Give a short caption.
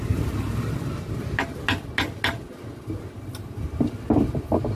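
Hammer tapping metal on a Sumo SR150 gasoline engine, light taps to knock a part loose.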